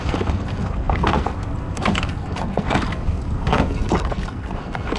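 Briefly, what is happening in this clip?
Sounds of a fishing kayak on the water: a steady low wash of water and wind, with many short, irregular knocks and splashes against the hull.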